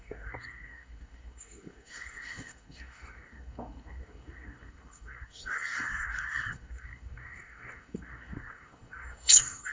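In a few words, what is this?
francolin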